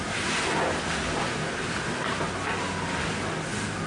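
Steady low hum and hiss of room tone, with two faint short ticks a little over two seconds in.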